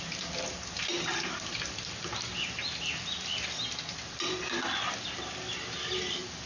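Batter-coated soya chunks deep-frying in hot oil in a kadai: a steady sizzle. Metal slotted spoon and wire strainer knock against the pan a few times, sharpest about a second in and around four and a half seconds in.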